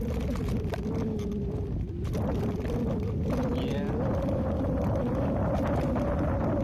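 Mountain bike rolling down a dirt trail, heard from a handlebar camera: steady rumble of tyres on dirt and wind on the microphone, with a wavering hum and frequent small knocks and rattles as the bike goes over bumps.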